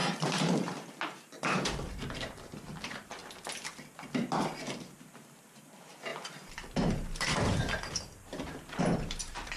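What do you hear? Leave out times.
Brickwork being broken out of a fireplace opening.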